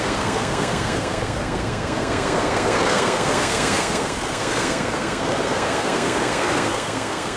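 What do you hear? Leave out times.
Rough sea surf washing and breaking.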